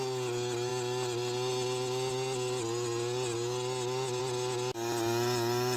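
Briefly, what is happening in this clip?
Earthquake one-man earth auger's 43cc two-stroke engine running at high throttle while the auger bores into soil. Its pitch sags a little now and then as the bit takes the load.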